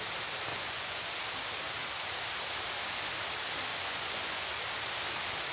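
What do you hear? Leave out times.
Steady rain falling, an even hiss with no change in level.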